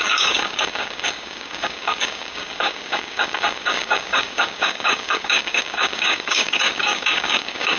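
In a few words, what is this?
ratchet wrench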